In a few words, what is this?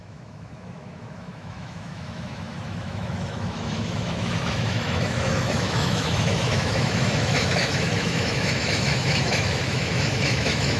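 freight train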